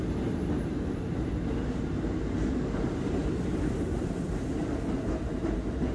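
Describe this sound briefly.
R46 subway train pulling out of an underground station: a steady, loud rumble of steel wheels on the rails as the cars roll past.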